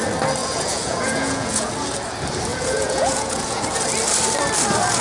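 Indistinct background chatter of several people talking outdoors, with a sharp click about four and a half seconds in.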